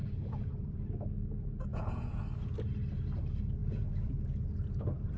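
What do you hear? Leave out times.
Small fishing boat's motor idling.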